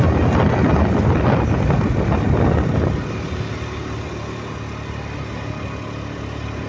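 Motor scooter running along a road, with wind buffeting the microphone loudly until about two and a half seconds in, then easing to a steadier, quieter engine hum.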